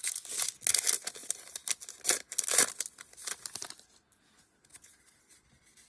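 A 2020 Topps Allen & Ginter trading-card pack wrapper being torn open and crinkled by hand, in a quick series of rips that die away about three and a half seconds in.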